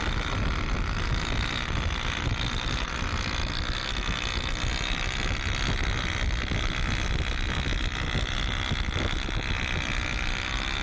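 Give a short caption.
Small motorcycle engines running at speed, mixed with heavy wind rumble on the microphone.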